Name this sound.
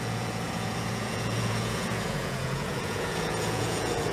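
telehandler engine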